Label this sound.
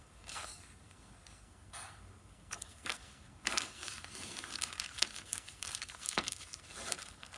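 plastic packaging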